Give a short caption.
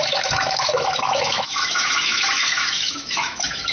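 Kitchen tap running and splashing into a stainless-steel sink while raw chicken hearts are rinsed by hand.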